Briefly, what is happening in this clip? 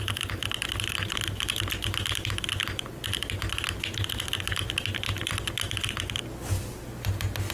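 Bakeneko mechanical keyboard with an FR4 plate and lubed OP Black switches being typed on at a fast, steady pace.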